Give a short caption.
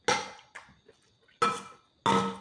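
Close-up eating sounds: wet chewing and small mouth clicks, broken by about five louder slurps and sips.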